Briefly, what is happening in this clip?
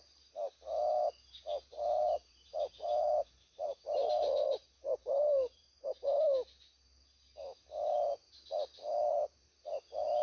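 Spotted doves cooing.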